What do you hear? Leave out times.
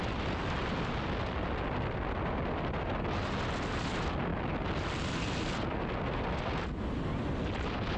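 Loud, steady wind rush buffeting an action camera's microphone while riding an electric scooter at speed.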